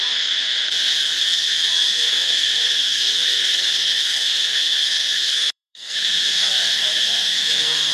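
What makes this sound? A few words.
insects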